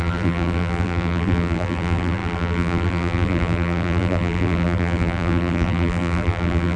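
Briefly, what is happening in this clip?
Cabin noise inside a moving Narita Express train: a steady low running rumble, with a few faint clicks.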